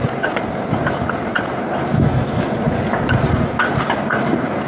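Wooden pestle pounding a mash of fried taki fish and spices in a wooden mortar: irregular knocks of wood on wood over dull soft thuds, the sharpest knock a little past one and a half seconds in.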